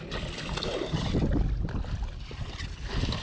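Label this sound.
fish splashing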